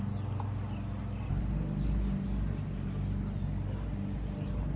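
A steady low engine hum with a low rumble under it, a little louder from about one and a half seconds in.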